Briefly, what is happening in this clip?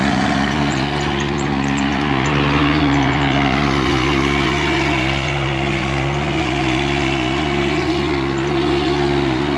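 Mitsubishi Shakti 18.5 hp compact tractor's diesel engine running steadily under load while its PTO drives a 7 ft rotavator through the soil.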